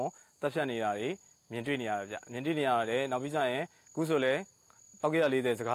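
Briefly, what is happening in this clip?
A man talking in Burmese in phrases with short pauses, over a steady high-pitched insect drone from the vegetation around him.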